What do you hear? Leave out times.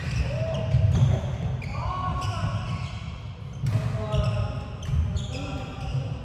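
Badminton being played in a sports hall: repeated sharp racket strikes on the shuttlecock and footwork thudding on the wooden court floor, with players' voices in the background.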